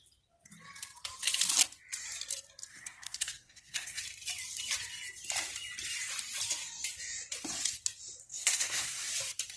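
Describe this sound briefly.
Crackling, tearing and rustling of stiff green leaf strips being cut with a sickle and handled, a stop-and-start run of sharp clicks and crinkles.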